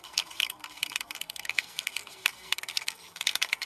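Krylon aerosol spray-paint can being handled and shaken, its mixing ball and metal body giving sharp, rapid, irregular clicks and rattles that come in clusters.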